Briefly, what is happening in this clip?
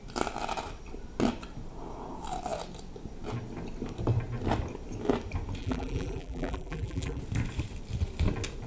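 Close-miked eating sounds: chewing and smacking of rice mixed with sambal, eaten by hand.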